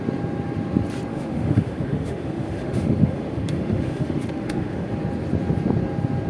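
Large container ship passing close by: a low rumble from its machinery, with a steady hum of a few held tones above it and a few faint clicks.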